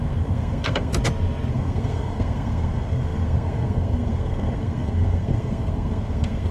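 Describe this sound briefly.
Hand tools being handled on a metal plate and bench: a tape measure and a plastic speed square are picked up, slid and set down, giving scattered clicks, taps and short metallic rattles in a few brief clusters. Under them runs a steady low hum of room noise.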